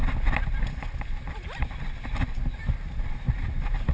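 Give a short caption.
Wind buffeting and irregular knocks on the microphone of a camera carried on the move, with children's shouts faint in the background.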